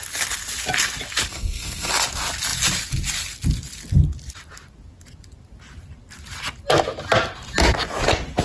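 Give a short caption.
Plastic cling wrap crinkling and rustling as it is wrapped and pressed around a sandwich.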